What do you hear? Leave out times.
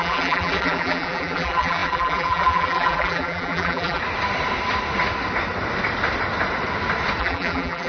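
R143 subway train pulling past at close range as it crosses over onto another track: wheels clattering over rail joints and switch points, with a steady high whine that drops out a few times.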